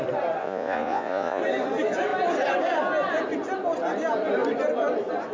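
Several voices talking over one another in a large hall, a steady chatter with no single voice standing out.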